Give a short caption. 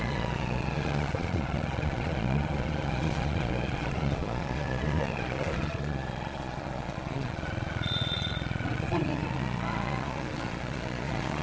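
A motorcycle engine running steadily while riding along a road.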